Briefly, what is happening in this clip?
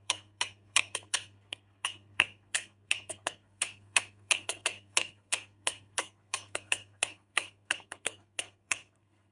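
Rainbow lorikeet chattering.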